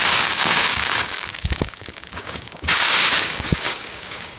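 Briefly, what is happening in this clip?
Crinkly clear plastic being crumpled and scrunched by hand.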